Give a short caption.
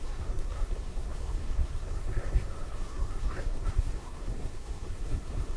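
Distant crows cawing now and then over a steady low rumble.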